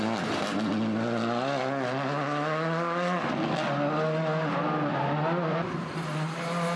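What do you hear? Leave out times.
Škoda Fabia R5 rally car's turbocharged four-cylinder engine driven hard, the revs climbing and dropping again and again through gear changes and corners.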